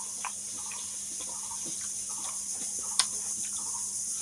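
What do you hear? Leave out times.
Close-up wet chewing and biting of juicy watermelon, soft mouth sounds coming at a steady chewing pace.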